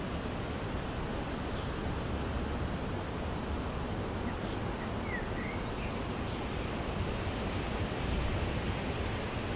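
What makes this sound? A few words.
outdoor ambience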